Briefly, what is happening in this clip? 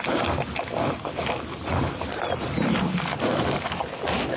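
A buffalo in tall grass sniffing and feeding: irregular heavy breaths and sniffs mixed with rustling and tearing of grass, with a few louder breaths spread through.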